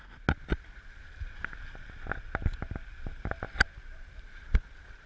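Water splashing and sloshing around a camera at the waterline as an Asian elephant wades up to it. Under a steady hiss there is a string of sharp knocks and taps, the loudest about three and a half and four and a half seconds in.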